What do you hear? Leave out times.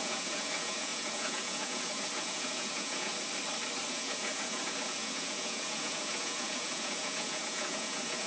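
Milling machine spindle running steadily while a small drill bit is fed by hand into a metal part, drilling a hole for a 6-32 adjustment screw.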